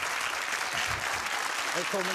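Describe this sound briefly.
Studio audience applauding steadily, with a few voices faintly heard under the clapping.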